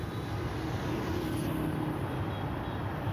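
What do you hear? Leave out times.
City road traffic heard from a moving car.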